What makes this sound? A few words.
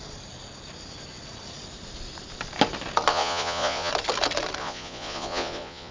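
wind-up toy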